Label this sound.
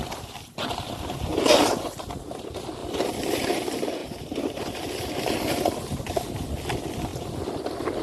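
snowboard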